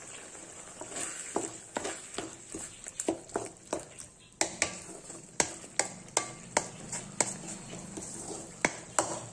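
Wooden spatula stirring egg into a sizzling masala in a metal kadai. It scrapes and knocks against the pan about twice a second over a steady frying sizzle.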